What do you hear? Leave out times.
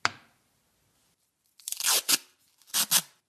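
Two sharp knocks of the wooden handle scales being handled.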